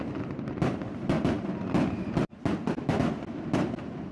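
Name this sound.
fireworks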